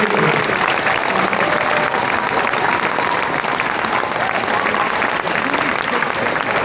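Large audience applauding: a dense, continuous patter of clapping, with a few voices calling out in the crowd.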